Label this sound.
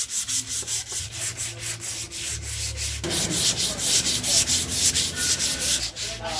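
rubbing on wood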